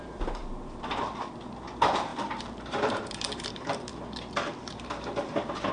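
Eggs being cracked against a glass mixing bowl: a sharp tap of shell on the bowl right at the start, then scattered softer clicks and crackling as the shell is broken and pulled apart by hand.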